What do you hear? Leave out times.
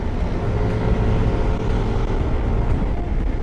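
Yamaha scooter being ridden at road speed: steady engine and road noise under a heavy low wind rumble on the microphone.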